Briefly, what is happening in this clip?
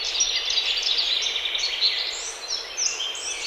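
Several birds singing at once, a continuous chorus of short, high chirps and trills that overlap throughout.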